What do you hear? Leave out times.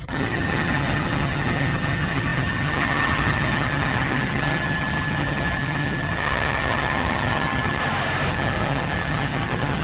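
Heavy trucks' diesel engines idling and running, in a series of cut clips. A low engine rumble opens and closes the window.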